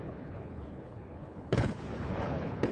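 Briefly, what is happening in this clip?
Fireworks going off: about fifteen sharp bangs at irregular intervals, over a continuous noisy din.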